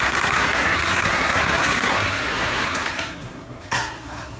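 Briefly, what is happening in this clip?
Model train of coaches and a tender-driven Flying Scotsman locomotive rolling past on the layout track.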